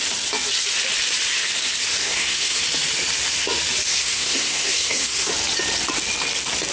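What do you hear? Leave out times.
Steaks of rohu fish frying in hot oil in a wok, a steady sizzle with a spatula now and then scraping and tapping as the pieces are turned.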